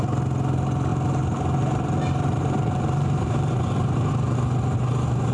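Steady engine drone and road noise from a vehicle cruising at an even speed, with a faint thin whine held above the drone.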